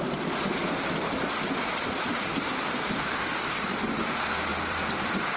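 Heavy rain pouring down on pavement and a parked car, a loud steady hiss, with a low rumble about four and a half seconds in.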